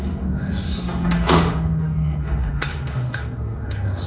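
A puppy at a closed wooden door: a few light knocks and rattles of the door, the loudest about one and a half seconds in, over a low steady hum, with short bird chirps in the background.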